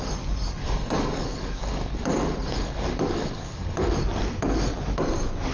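Stylus writing on the glass of an interactive touchscreen board: faint scratching strokes, with a sharp tap as the pen meets the screen at each new digit, roughly once a second.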